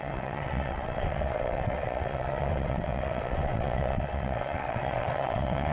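Boeing 727's three rear-mounted Pratt & Whitney JT8D turbofans running at low power as the jet taxis, a steady jet roar with a thin whine, growing slightly louder. Wind buffets the microphone with low thumps.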